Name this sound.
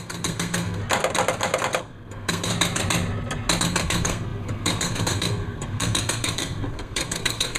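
pinball machine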